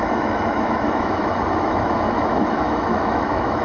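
Floodwater from heavy rain rushing in a swollen river below a bridge, a steady roar of turbulent water.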